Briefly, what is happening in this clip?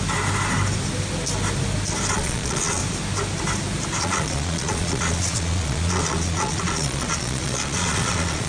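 Pen writing numbers on paper: many short, faint scratching strokes, over a steady low hum.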